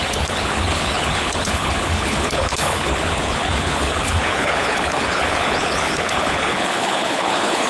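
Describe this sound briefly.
Shallow, rocky river flowing over stones: a steady rushing babble of water. Its level and tone change abruptly a few times.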